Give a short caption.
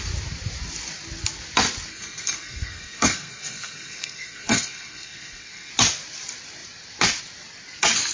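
Machete chopping into a wooden stick.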